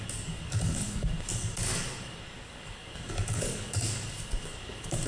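Computer keyboard typing: faint, irregularly spaced keystrokes.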